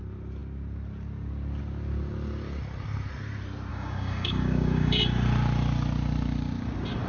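A motor vehicle's engine approaches along the road, growing louder, and passes, dropping away near the end. Two short high beeps sound about halfway through.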